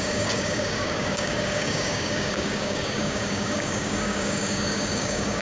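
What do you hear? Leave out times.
Boat engine idling: a steady, even drone with a few faint clicks over it.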